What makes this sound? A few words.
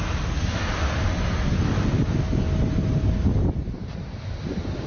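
wind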